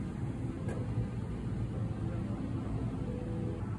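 Steady low roar of a glassblowing hot shop's burners and ventilation running, with a single sharp click about a second in.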